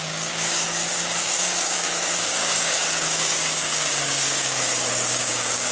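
John Deere Super Farm pulling tractor's turbocharged diesel engine running flat out as it hauls the weight-transfer sled down the track, a loud steady engine note under a strong high hiss. The engine note drops slightly about four seconds in as the load builds.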